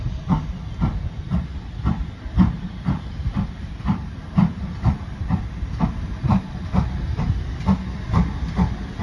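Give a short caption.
GWR Manor-class 4-6-0 steam locomotive 7812 Erlestoke Manor working steam.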